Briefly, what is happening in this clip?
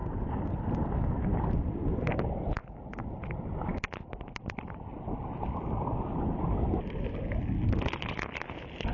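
Rushing waterfall whitewater heard from a camera tumbling through it and lodged in a rock crevice: a dense, muffled churning with little treble, broken by many sharp knocks as the camera strikes rock.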